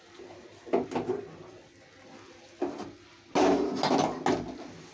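Cookware clattering as a butter tadka is tipped from a small pan into a pot of dal and stirred in with a wooden spoon: a few clinks and scrapes about a second in and near three seconds, then a louder cluster of knocks shortly after.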